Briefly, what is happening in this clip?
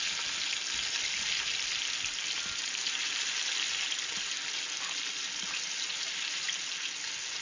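Flour-coated burbot chunks deep-frying in hot oil in a cast-iron skillet: a steady sizzle.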